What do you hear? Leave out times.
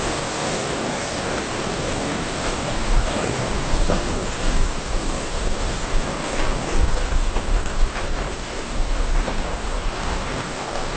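Hail mixed with heavy rain pelting the pavement and cars, up to golf-ball size: a dense, steady hiss.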